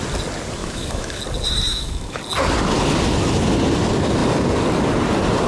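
Ocean surf washing on a beach, with wind buffeting the microphone; the sound jumps suddenly louder a little under two and a half seconds in.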